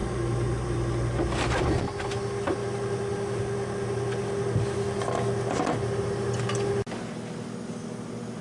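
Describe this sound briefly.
Steady hum of a kitchen appliance with a held tone.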